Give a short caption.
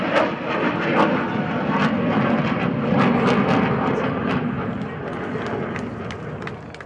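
Jet engines of a MiG-21 and three MiG-29 fighters flying past in formation.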